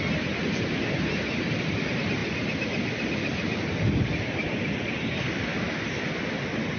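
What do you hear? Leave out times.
Ocean surf breaking and washing up the beach, with wind rushing over the microphone.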